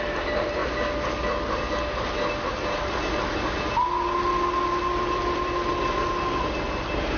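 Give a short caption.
3-rail O gauge model train running on its track with a steady rumble and clatter.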